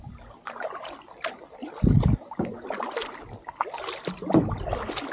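Kayak being paddled: paddle blades dipping and splashing in the water in irregular strokes, with two dull thumps about two and a half seconds apart.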